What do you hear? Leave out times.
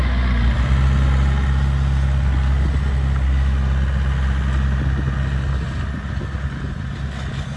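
Heavy earthmoving machine's diesel engine running at a steady pitch, with scattered knocks.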